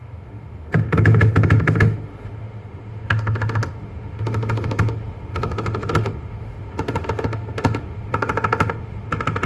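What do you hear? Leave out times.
Typing on a modded mechanical keyboard, in about a dozen short runs of rapid keystrokes with brief pauses between them. Its owner calls the sound not so thocky.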